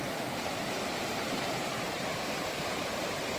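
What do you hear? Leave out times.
River water rushing steadily, an even, unbroken roar of flowing water.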